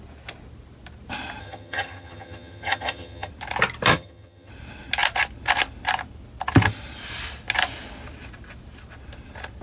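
Irregular clicks and taps from a mini hot glue gun, its trigger pumped and the gun knocking on paper over a tabletop, with a brief paper rustle. The loudest click comes about four seconds in. The glue stick is running too short to feed.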